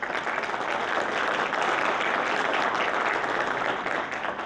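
Audience applauding: dense clapping from many hands that starts just after a talk ends and begins to die away near the end.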